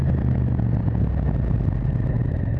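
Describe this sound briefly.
Motorcycle engine running under way with wind rushing over the microphone.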